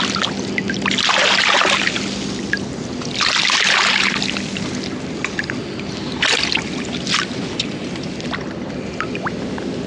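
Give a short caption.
Water splashing and sloshing in repeated irregular bursts as a hooked flounder is fought at the surface and netted by a wading angler.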